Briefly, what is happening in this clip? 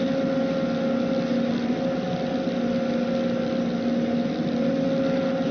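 Tugboat's diesel engine running steadily under load while pushing a barge: an even, unchanging drone.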